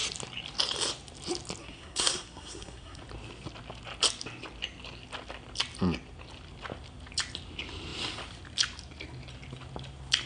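Close-miked slurping and wet chewing of cold Korean bibim noodles, with repeated short sucking slurps as strands are drawn into the mouth. One brief voiced sound from the eater comes a little past the middle.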